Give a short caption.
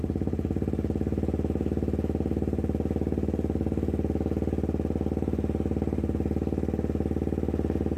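Motorcycle engine idling through a DBS Thailand aftermarket slip-on exhaust, a deep, bassy note.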